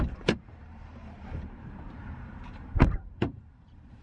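Car door clunks and thuds as someone climbs out of the car: two sharp knocks near the start, then a heavier thud with a smaller knock about three seconds in, over seat and clothing rustle.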